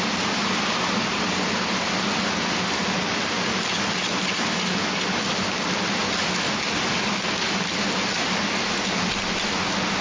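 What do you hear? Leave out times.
Steady rush of flowing stream water.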